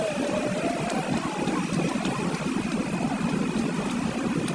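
Steady outdoor ambience: an even hiss with a faint high steady tone running through it and no distinct events.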